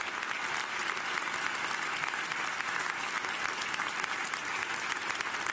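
Large audience applauding: steady, dense clapping.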